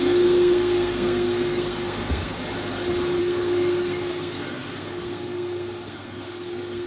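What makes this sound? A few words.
air mover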